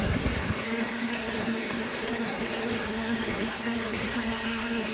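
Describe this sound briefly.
Boxford Model A bench lathe running: its electric motor and geared headstock give a steady mechanical whir with a constant hum.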